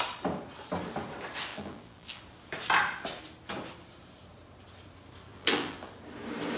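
Scattered knocks and clicks of a plug and heavy cable being handled and connected, then a sharp click about five and a half seconds in as the welder is switched on, and its cooling fan starts: a steady whir that builds near the end. The welder powering up shows the dryer-outlet extension cable is delivering power.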